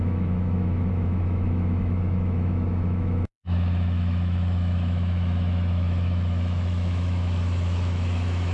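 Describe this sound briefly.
John Deere 4650 tractor's six-cylinder diesel engine running steadily under load, pulling a grain drill.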